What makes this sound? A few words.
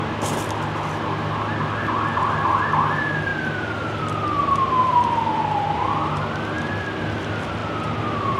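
siren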